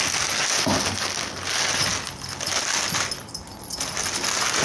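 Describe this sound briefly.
A cat moving around inside a shiny plastic bag.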